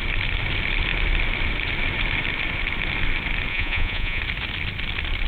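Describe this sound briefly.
Steady scraping hiss of sliding downhill over snow, with low wind rumble on the microphone.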